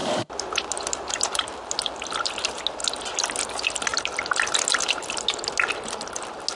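Water dripping: many small, irregular drops plinking one after another. This starts after a sudden cut about half a second in.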